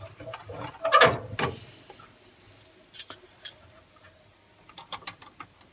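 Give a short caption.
Hands pulling plastic wiring connectors off the circuit board of an Ariston Microgenus combi boiler: scattered, irregular clicks, knocks and scrapes of plastic.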